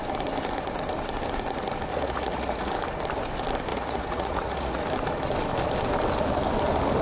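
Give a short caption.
A car passing on a gravel road.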